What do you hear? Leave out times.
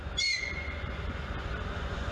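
TEP70 diesel locomotive approaching with its train, a steady low rumble growing louder.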